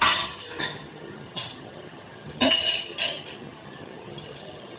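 Stainless steel kitchenware clinking: the lid and plates of a steel tiffin box knocking together in a few separate light metallic clinks, the strongest about two and a half seconds in ringing briefly.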